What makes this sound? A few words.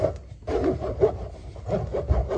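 spoon scraping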